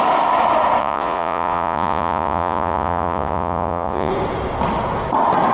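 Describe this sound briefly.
Racquetball rally: the rubber ball cracks off racquets, the walls and the hardwood floor in irregular sharp hits, each ringing briefly in the enclosed court.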